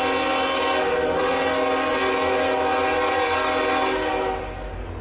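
Union Pacific SD70ACe locomotive No. 4141's air horn sounding one long, steady multi-note blast that cuts off about four seconds in, leaving the low rumble of the approaching train.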